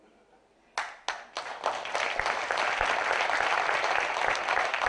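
Audience applause: a second of quiet, then a few scattered claps about a second in that quickly swell into steady applause from a hall full of people.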